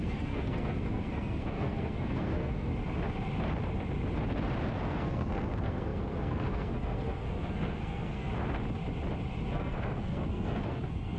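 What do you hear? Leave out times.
Wind buffeting a GoPro HERO9's microphone while riding a road bike, a steady low rumble.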